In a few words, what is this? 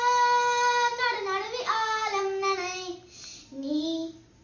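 child singing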